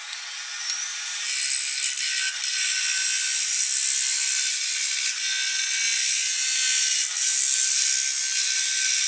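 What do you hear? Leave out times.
Turning gouge cutting a dry walnut blank spinning on a wood lathe, a steady noise of wood being sheared off as the blank is roughed round.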